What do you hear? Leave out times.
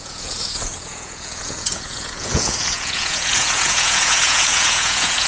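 Steak sizzling in a hot pan over a campfire.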